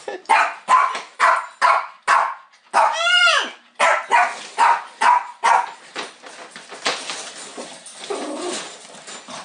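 A small dog barking repeatedly, about two sharp barks a second, with one longer yelp about three seconds in that rises and falls in pitch. After about six seconds the barking fades to softer, scattered sounds.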